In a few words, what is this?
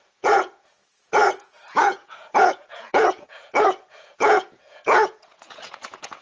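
dog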